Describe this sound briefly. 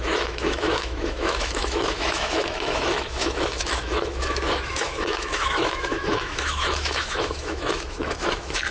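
Frozen shaved ice being crunched.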